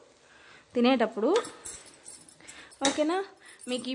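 A woman's voice speaking two short phrases. In the gap between them a spatula scrapes faintly as it turns cooked rice in a pressure cooker.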